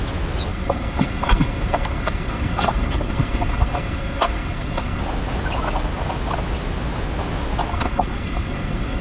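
Scattered faint clicks and taps of hand tools and loose screws against the plastic fairing as screws are taken out of a Suzuki GSXR750's lower fairing panel, with one sharper click about four and a half seconds in.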